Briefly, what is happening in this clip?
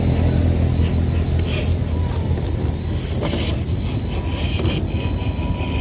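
A motor running steadily: a low hum with a thin steady whine above it.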